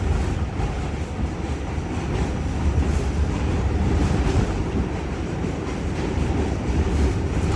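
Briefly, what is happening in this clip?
R46 subway car running at speed, heard from inside the car: a steady heavy rumble of wheels on the rails.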